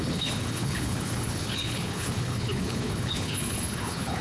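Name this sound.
bird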